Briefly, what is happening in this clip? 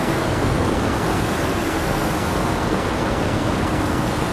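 Wind rushing over the onboard camera of an FPV model plane.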